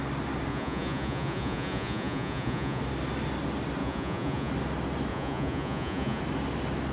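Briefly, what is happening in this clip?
Steady low mechanical rumble with a hiss over it, slowly growing louder.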